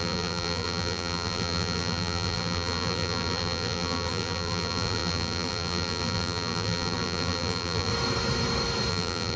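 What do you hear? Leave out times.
Bee vacuum running steadily, its motor giving an even rushing noise with a constant whine, as the hose sucks bees off cut honeycomb.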